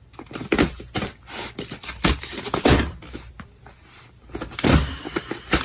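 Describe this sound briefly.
Plastic VHS cases being handled: scattered clicks, knocks and rustles as a clamshell video case is picked up and opened and the cassette taken out.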